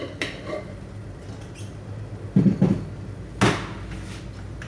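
Kitchen handling noises off to the side of the stove: a few light clicks near the start, two dull thumps about two and a half seconds in, then a sharp knock, the loudest, about a second later.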